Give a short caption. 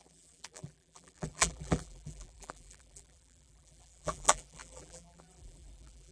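Scattered clicks and knocks of handling inside a small motorhome.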